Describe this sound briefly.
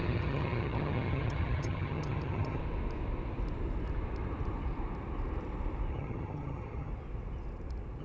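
Airbus A321-211 twin jet engines at takeoff thrust as the airliner rolls past and lifts off.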